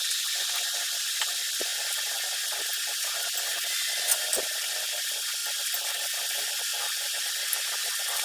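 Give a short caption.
Metal tongs tossing seaweed in water in an enamel bowl: light clicks and taps of metal on the bowl.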